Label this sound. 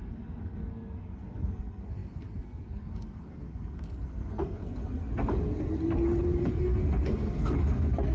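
electric train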